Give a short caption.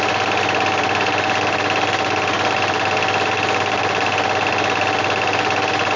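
Movie projector running: a steady mechanical whirr and rattle with a constant whine, unchanged through the whole stretch.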